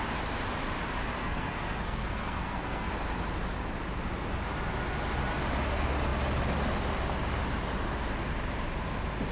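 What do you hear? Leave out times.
Moving city bus heard from inside: engine drone and road noise as a steady rumble.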